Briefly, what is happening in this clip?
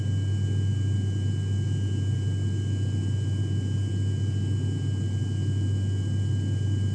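Aircraft cabin noise in flight: a loud, steady low drone of the engines with a thin, constant high whine above it.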